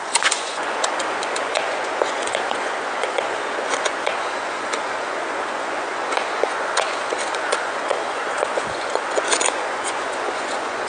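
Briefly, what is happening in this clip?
Knife carving a birch-wood cup blank: crisp clicks and snaps as the blade slices off shavings.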